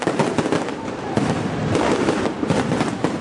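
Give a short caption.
Fireworks display.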